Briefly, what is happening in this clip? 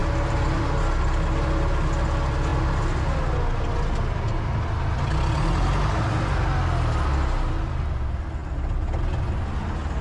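Universal U650 tractor's four-cylinder diesel engine running steadily under load, heard from inside the cab while it pulls a row-crop cultivator.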